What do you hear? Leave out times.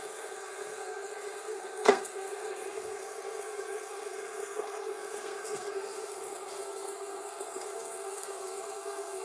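Water running steadily from a toy sink's faucet into its basin, with splashing and several sharp knocks as a macaque handles plastic dishes and toys in the water.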